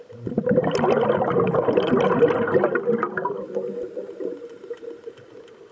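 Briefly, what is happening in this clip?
Scuba diver's exhaled bubbles from a regulator, heard through the camera's underwater housing.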